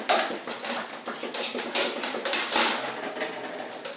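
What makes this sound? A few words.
plastic bottle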